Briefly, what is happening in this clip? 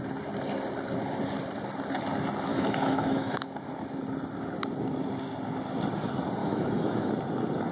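A 2005 Sea-Doo RXT jet ski running flat out some way off, heard as a steady engine drone under wind on the microphone.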